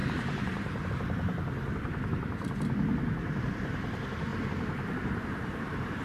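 Distant rumble of an approaching diesel-hauled train, Class 47 and Class 37 diesel locomotives, steady and low, with wind noise on the microphone.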